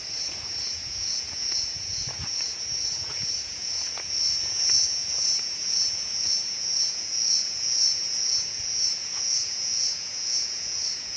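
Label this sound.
insects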